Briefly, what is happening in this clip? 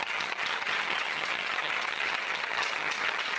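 Audience applause.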